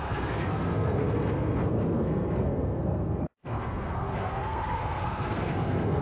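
Loud, steady roar of a jet aircraft flying over, with a faint falling-and-rising whine in it. The sound cuts out for an instant a little past halfway, then resumes.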